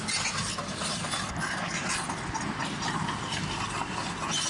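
SANY SY215C crawler excavator's diesel engine running steadily, with scattered light clinks over it.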